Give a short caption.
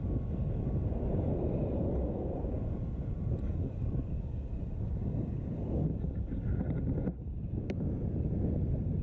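Wind rushing over a camera microphone in flight under a tandem paraglider.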